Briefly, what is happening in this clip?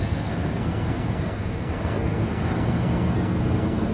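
Wheels of a BNSF double-stack intermodal train squealing in several high, steady tones over a low rumble as the last cars roll past.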